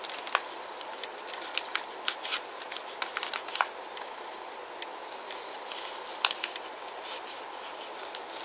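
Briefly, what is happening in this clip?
Origami paper crinkling and crackling in short, irregular ticks as fingers crease and press the folded sheet, over a faint steady hiss.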